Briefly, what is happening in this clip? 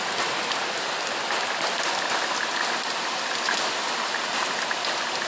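Very heavy tropical-storm rain falling hard: a steady dense hiss with many scattered sharp ticks of drops striking nearby surfaces.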